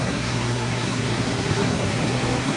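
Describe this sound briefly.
Airport apron noise beside a parked Airbus A320.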